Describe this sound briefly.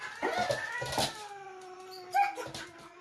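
A cat yowling at a dog in long, wavering, drawn-out growls, a defensive warning to keep off. Several short, sharp, loud outbursts break into the yowling.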